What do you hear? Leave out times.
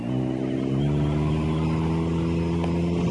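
Bajaj Dominar 400's single-cylinder engine running on the move.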